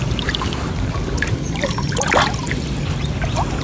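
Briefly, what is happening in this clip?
Water trickling and dripping off a gill net as it is pulled in by hand from a lake, with scattered small drips and splashes.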